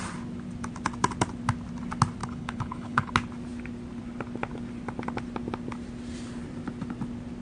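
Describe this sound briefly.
Keys of a ThinkPad X1 Yoga laptop keyboard being pressed, in scattered runs of quick clicks.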